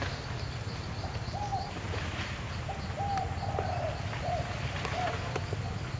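A run of about six short coo calls, each note rising and falling in pitch, starting about one and a half seconds in and stopping near the end, over a steady low background hum.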